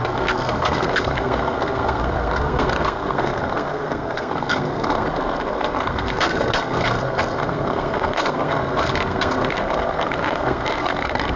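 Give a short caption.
Jeep Wrangler rolling along a rough dirt and gravel trail, heard from inside the cab: a steady rumble with frequent knocks and rattles as it jolts over bumps.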